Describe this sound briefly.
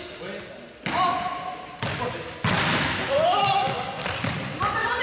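Players shouting and calling out vowels as they strike a ball back and forth, with repeated sharp ball hits and bounces on the gym floor and running footsteps, echoing in a large sports hall.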